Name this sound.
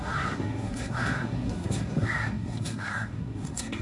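crow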